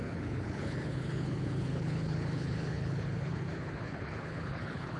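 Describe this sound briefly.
Electric trams running on elevated track: steady wheel-and-rail rumble with a faint whine that glides in pitch.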